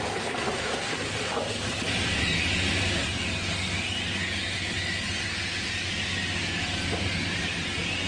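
Grupo SPR RS 140-160 twin-shaft tyre shear running, its toothed cutter shafts turning and shredding tyre rubber: a steady mechanical noise with a strong hiss, a little louder about two seconds in.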